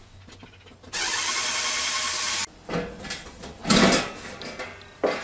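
Steel front cover of a breaker panel being worked loose and lifted off: a steady scrape for about a second and a half, then a few knocks and clunks of the sheet metal, the loudest about three and a half seconds in.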